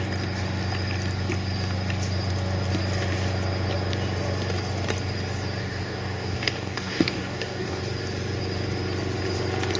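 Steady low hum of a motor or machine, with a constant high-pitched insect trill over it and a couple of faint clicks a little past the middle.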